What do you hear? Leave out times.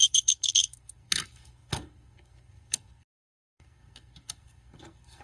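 Plastic Snap Circuits kit package shaken.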